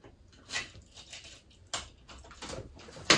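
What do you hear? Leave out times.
Scattered light rubbing, scraping and clicks of a wire being fed by hand through an electric scooter's folding stem.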